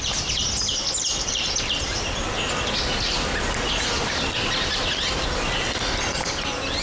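Natural outdoor ambience: many birds chirping in short, irregular high calls, over a faint background of insects.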